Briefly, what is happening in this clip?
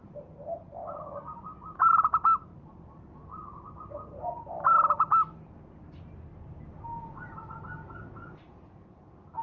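Zebra dove (perkutut) cooing.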